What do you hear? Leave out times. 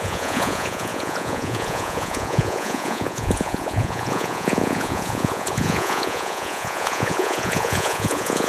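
River water rushing and splashing around a small rowed boat.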